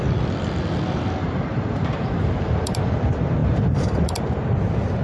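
Steady outdoor background rumble with a few sharp clicks. Near the end comes a single loud metallic clang that rings on for about half a second.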